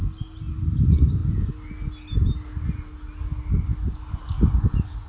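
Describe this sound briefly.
Wind buffeting the microphone in irregular low rumbling gusts, over the distant steady drone of the climbing glider's brushless motor and 8x4 folding propeller.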